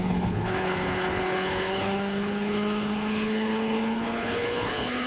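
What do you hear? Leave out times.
Honda CRX race car's four-cylinder engine running at high revs.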